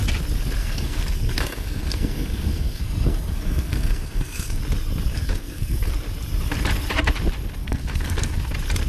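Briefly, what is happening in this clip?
Mountain bike riding fast down a dirt singletrack: tyres rolling on dirt and the bike rattling and knocking over bumps, with a steady low wind rumble on the camera mic.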